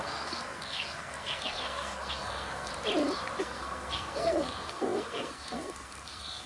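Small birds chirping in the background throughout, and about halfway through, four or five short, low, wavering hoot-like animal calls close by, the loudest sounds here.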